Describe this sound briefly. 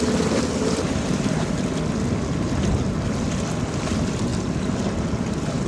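Steady wind noise buffeting the microphone over the sound of open water.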